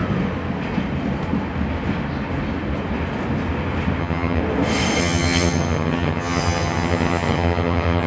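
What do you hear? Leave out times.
Inside a Class 142 Pacer diesel railbus on the move.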